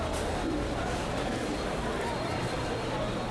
Public Market, Curitiba, Brazil
Largest public market in Curitiba, Brazil
Paraná, Brasil